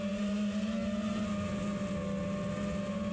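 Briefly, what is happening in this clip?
FPV quadcopter's brushless motors whining, heard from the onboard camera.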